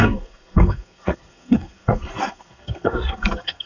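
Irregular dull thumps and clicks of a computer keyboard and mouse in use, carried through the desk to the microphone; the loudest knock comes a little under two seconds in.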